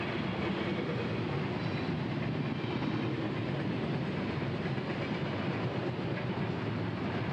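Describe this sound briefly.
Double-stack container train passing, its well cars' wheels running steadily over the rails.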